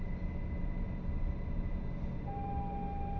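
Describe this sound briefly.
RABe 526 electric multiple unit heard from on board: steady wheel and running rumble with the whine of its electric traction drive, the whine's tones falling slowly in pitch as the train slows.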